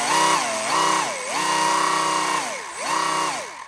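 A 3D-printed screw compressor driven by an electric motor, whining as it is revved up and down about five times in quick succession. It spins down and stops near the end.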